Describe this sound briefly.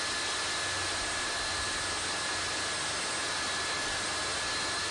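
Titan TTB653 SDS drill running a half-inch bit down into a beam: a steady motor whine over the rushing noise of the bit cutting.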